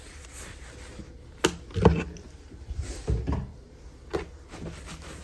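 Objects, among them a plastic water bottle, being picked up and set back down on a wooden nightstand while it is dusted: a few short knocks and clunks, the loudest a little after one and a half seconds in, over a steady low hum.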